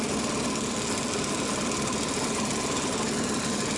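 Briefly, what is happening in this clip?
Small petrol vehicle engine running steadily under way.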